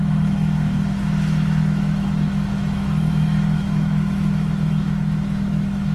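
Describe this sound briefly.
Caterpillar bulldozer's diesel engine running with a steady drone, with a few short knocks.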